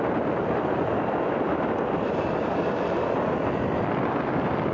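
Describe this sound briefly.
Steady wind rush on the microphone of a camera on a Yamaha YBR 125 motorcycle riding at road speed, with the bike's engine and road noise blended in underneath.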